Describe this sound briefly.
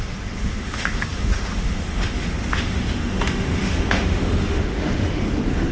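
Passenger train carriage interior.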